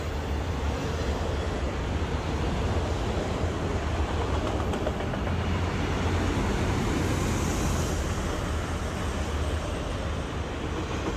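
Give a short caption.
Freight cars of a CSX auto train rolling past close by: a loud, steady rumble of steel wheels on the rails.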